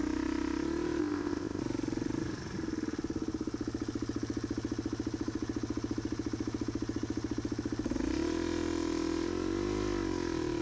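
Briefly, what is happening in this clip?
Motorcycle engine running at low speed, heard from on the bike.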